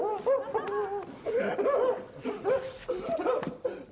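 A man's staged, exaggerated sobbing, delivered as a string of wavering, rising-and-falling wails with brief catches of breath between them. It is a deliberately overdone performance of unrestrained sobbing.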